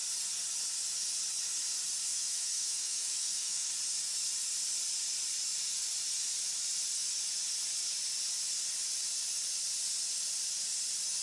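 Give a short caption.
CNC plasma cutter's torch striking its arc on 15 mm thick metal plate.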